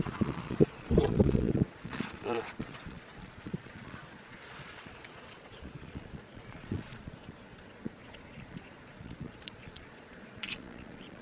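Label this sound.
wind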